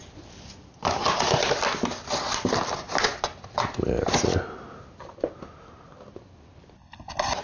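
Paper flour bag crinkling and rustling in irregular bursts as it is handled and a hand reaches inside it. The sound dies down about four and a half seconds in.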